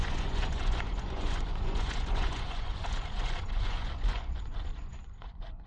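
A Prague tram running along its track: steady rumble of steel wheels on rails with a spray of clicks and knocks, growing quieter near the end, where single knocks stand out.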